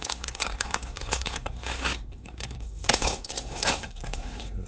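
Small clear plastic jewellery bag crinkling and rustling in the hands as it is opened and a beaded chain necklace is drawn out of it, in irregular bursts with louder spells about one and a half seconds in and again around three and a half seconds in.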